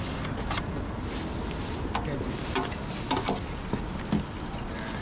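Steady low outdoor rumble with a few short knocks and clicks scattered through it, the sharpest about four seconds in.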